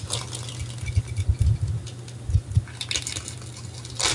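Trading-card packaging being handled and opened: light rustling and clicks, a few soft knocks, and two sharp crackles a little after three and a half seconds in.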